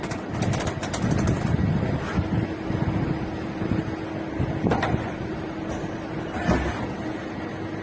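Okuma LT10-M CNC lathe running: a steady mechanical hum with a constant tone, broken by two sharp knocks about four and a half and six and a half seconds in.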